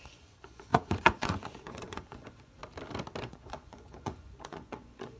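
Hands handling an action figure box's clear plastic window: a run of crinkles, taps and clicks, loudest about a second in.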